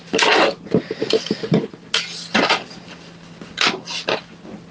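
Small plastic action-figure accessories handled and set down on a wooden tabletop: scattered light clicks and taps with brief rustling, a quick run of taps about a second in and a couple more near four seconds.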